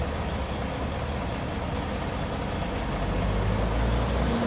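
Heavy dump truck's diesel engine running at low revs close by, a steady low rumble that grows somewhat louder about three seconds in.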